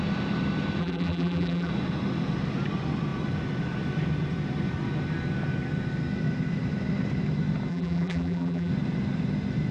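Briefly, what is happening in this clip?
Steady hum of a parked Boeing 737-800's cabin air and ventilation system heard inside the cabin.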